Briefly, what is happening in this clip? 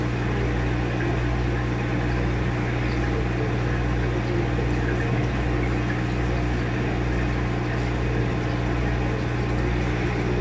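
Aquarium water bubbling steadily from an air bubbler, over a constant low hum of the tank's running equipment.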